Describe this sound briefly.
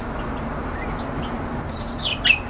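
Common starling singing.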